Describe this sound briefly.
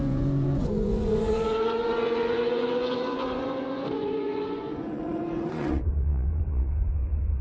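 2023 Chevrolet Corvette Z06's flat-plane-crank V8, heard inside the cabin, accelerating flat out through the gears. The pitch climbs and drops at each of seven or eight quick upshifts.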